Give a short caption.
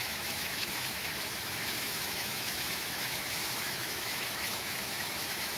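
Heavy rain pouring steadily, an even, unbroken hiss of falling drops.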